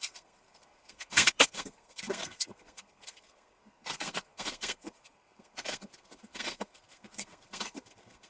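Pneumatic upholstery staple gun firing staples into a chair frame: a string of sharp, short shots at irregular intervals, some in quick pairs.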